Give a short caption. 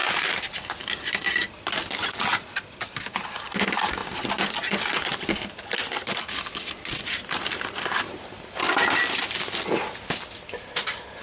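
Clear plastic blister packaging crinkling and crackling as it is handled and opened, in bursts with short pauses between, along with light clicks and knocks of small items set down on the mat.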